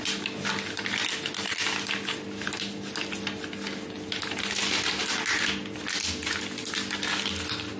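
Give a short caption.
Wooden rolling pin rolling cashew dough between two sheets of butter paper: the paper crinkles and rustles with each back-and-forth stroke, over a steady low hum.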